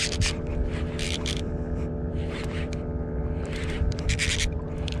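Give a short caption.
A boat engine running with a steady hum and low rumble.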